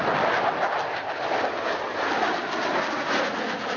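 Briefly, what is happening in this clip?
A pair of F-4EJ Kai Phantom IIs' twin J79 turbojets running at take-off power as the jets fly past.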